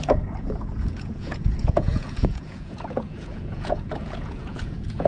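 Sounds aboard a small fishing boat at sea: a steady low rumble of wind and water, with irregular knocks and taps scattered throughout.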